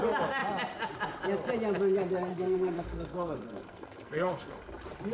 Ogni giorno gli uomini e le donne della borgata si ritrovano alla Fontana del Mascherone. Più o meno a qualsiasi ora c'è qualcuno. Parlano, discutono, ridono, commentano i fatti della borgata e quello che succede nel mondo e nella loro vita.